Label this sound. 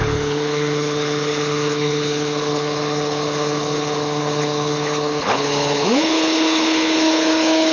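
sawmill engine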